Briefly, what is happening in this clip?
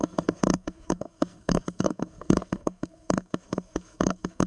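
Quick footsteps crunching through forest undergrowth at a run, with leaves and ferns brushing past.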